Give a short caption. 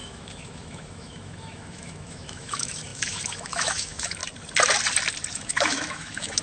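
Water trickling and sloshing with scattered splashes as a hand fishing net is worked in the water.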